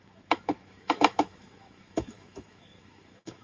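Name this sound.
computer mouse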